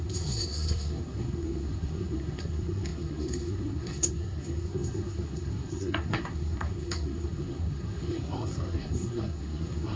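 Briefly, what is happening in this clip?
Glassware clinking: several light, sharp clinks as a flask is tipped and poured into a beaker of ice, over a steady low hum from the fume hood.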